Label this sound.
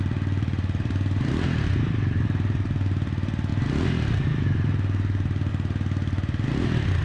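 motorcycle exhaust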